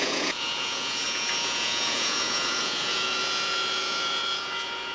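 Machine tools running in a workshop: a steady mechanical whirr with a hiss and a few held whining tones, changing in character about half a second in.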